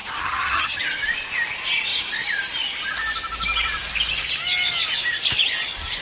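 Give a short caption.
Forest birds calling and chirping at once.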